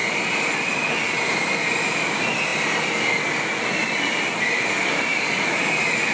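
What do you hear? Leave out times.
Continuous barge unloader running in a grain barge, its bucket elevator scooping grain: a constant rushing noise with a steady high-pitched metallic squeal on top.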